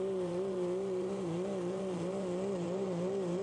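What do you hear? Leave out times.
Ford Super Duty pickup's diesel engine at full throttle pulling the weighted sled, its revs wobbling quickly and slowly sinking under the load.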